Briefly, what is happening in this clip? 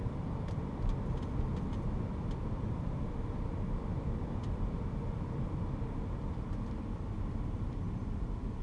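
Cabin noise of a BMW E46 330Ci on the move.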